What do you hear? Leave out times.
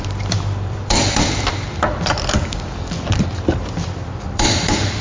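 Click-type torque wrench tightening wheel lug nuts to 80 ft-lb.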